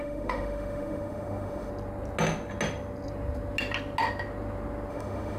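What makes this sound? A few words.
spoon on glass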